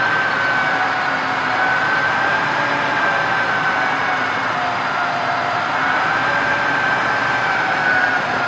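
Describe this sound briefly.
Cummins NTC 300 diesel engine of a Kenworth C500 roll-off truck running at raised speed, driving the PTO hydraulic pump as the hoist lifts and tilts a loaded roll-off container. A steady whine over the engine drifts slowly up and down in pitch as the engine speed varies.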